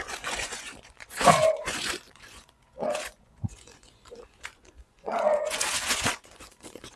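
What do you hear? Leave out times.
Clear plastic bags around model-kit sprues crinkling as they are handled, in irregular bursts.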